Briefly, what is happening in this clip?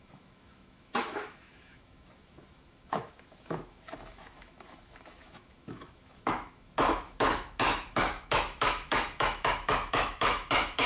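Hammer striking a chisel to chip hardened Sculptamold off a baseboard: a few scattered blows.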